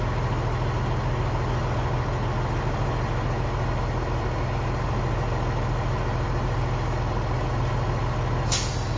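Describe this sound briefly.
Semi truck's diesel engine running steadily while pulling a loaded flatbed trailer at low speed.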